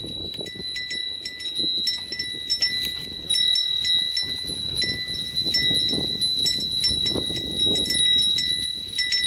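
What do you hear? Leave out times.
Japanese wind bells (fūrin) tinkling and ringing steadily, struck again and again by their clappers.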